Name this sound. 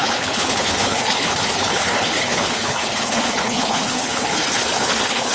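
car engine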